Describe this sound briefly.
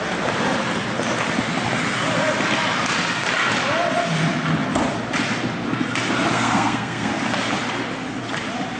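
Ice rink din during a hockey game: skates scraping, sticks and puck clacking, and sharp knocks of the puck and players against the boards, mixed with scattered shouts and voices from players and spectators.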